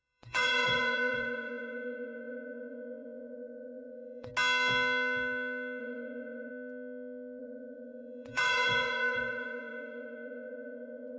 Le Bourg, Tourouvre au Perche, France - Bivilliers - Église St-Pierre
Bivilliers (Orne)
Église St-Pierre
Le Glas